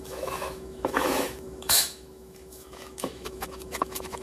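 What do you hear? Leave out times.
Metal food cans being handled and set down on a wooden cutting board: three sharp knocks with lighter scrapes and taps between them, over a steady hum.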